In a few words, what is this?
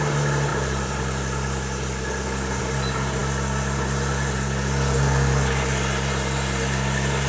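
car engine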